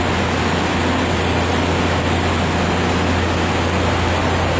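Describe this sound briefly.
Steady hiss with a strong low hum from a Fryer MB-series CNC vertical mill running while its table moves the part under a spindle-mounted touch probe in an automatic probing cycle.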